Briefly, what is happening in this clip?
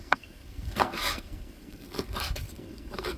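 Kitchen knife cutting raw liver on a wooden cutting board: irregular knocks and scrapes of the blade meeting the board, with a low rumble underneath at times.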